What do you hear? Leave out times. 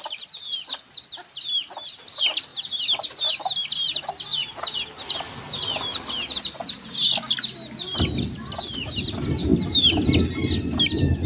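Baby chicks peeping continuously: many short, high, falling chirps overlapping in a dense chorus.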